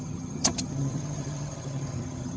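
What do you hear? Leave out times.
Ford EL Falcon six-cylinder engine idling steadily.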